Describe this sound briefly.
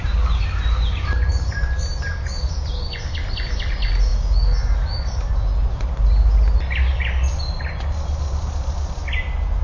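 Small birds chirping and singing, many short calls and trills following one another, over a steady low rumble.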